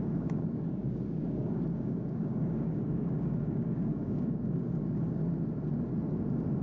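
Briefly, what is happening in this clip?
Steady cabin noise of an airliner in cruise: an even, deep rush of engines and airflow heard from inside the cabin.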